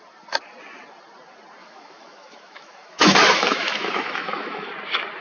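A single rifle shot from a Browning BAR in .300 Winchester Magnum about three seconds in, followed by a long rolling echo that fades over a couple of seconds. A short sharp click comes about half a second in.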